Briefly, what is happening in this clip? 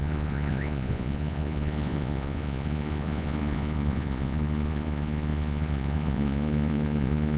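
Steady low rumble of a jeepney's engine running close by, mixed with street traffic, with voices in the background.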